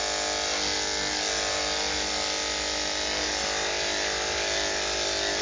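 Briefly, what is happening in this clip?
Electric dog grooming clippers fitted with a #7 blade running steadily as they clip the coat, a constant motor buzz.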